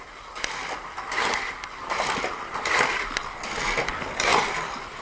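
Hot Wheels Sizzlers battery-powered toy cars racing around a plastic track, their small electric motors and wheels whirring and swelling about every one and a half seconds as a car passes close, with a couple of sharp clicks.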